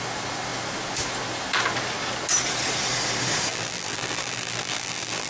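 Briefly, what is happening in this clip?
Hand-cranked apple peeler-corer: a few sharp clicks as the apple is set on its prongs.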